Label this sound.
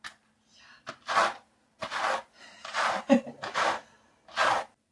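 brush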